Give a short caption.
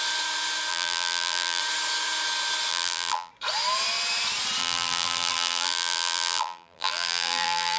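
Cordless drill boring into a brass bullet, running in three long bursts.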